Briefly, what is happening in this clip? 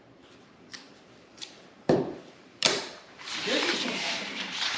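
Kitchen scissors cutting string: a few small clicks.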